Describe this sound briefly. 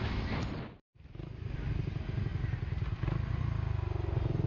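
Motorcycle engine running steadily under way.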